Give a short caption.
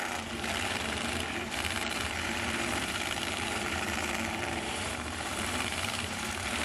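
Several pickup truck engines running and revving at once, their pitch rising and falling continuously as the trucks ram and push each other, with a few brief knocks.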